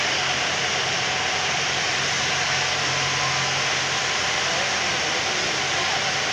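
Passenger ferry's engine running steadily under way, a low hum beneath a steady rushing noise of wind and water.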